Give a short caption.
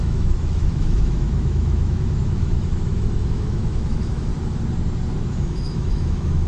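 Solaris Urbino 8.9 city bus heard from inside the cabin: a steady low diesel-and-road rumble.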